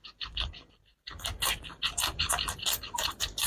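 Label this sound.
guinea pig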